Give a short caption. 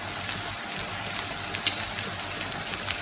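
A steady, crackly hiss with a low hum under it, and a few faint, sharp clinks as a spoon stirs in a small bowl.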